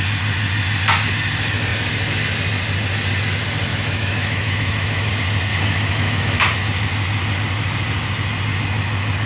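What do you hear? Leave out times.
Glassblowing bench torch burning with a steady hiss over a constant low hum.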